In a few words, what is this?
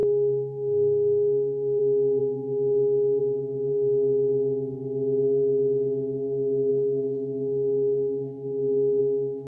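meditation drone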